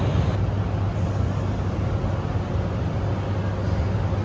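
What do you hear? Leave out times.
A stationary NJ Transit train's engine idling at the platform: a steady low hum over continuous station background noise.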